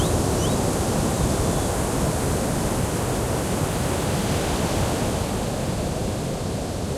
Playa Zipolite
Strong waves on the beach of Zipolite, estado de Oaxaca, Mexico. About 50m away from the sea.
2 x Primo EM272
beach, coast, field-recording, mexico, oaxaca, ocean, playa, sea, seaside, waves, zipolite